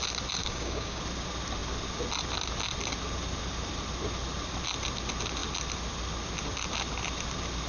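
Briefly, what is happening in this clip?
Dwarf hamster nibbling a dry cracker.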